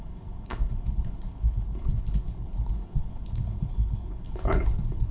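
Computer keyboard typing: irregular key clicks, a few at a time.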